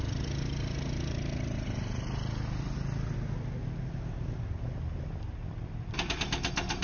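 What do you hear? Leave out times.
A diesel engine running steadily.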